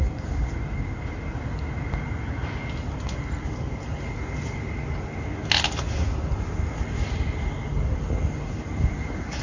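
Low, uneven rumble of wind buffeting a handheld microphone outdoors, with a faint steady high whine and a brief hiss about five seconds in.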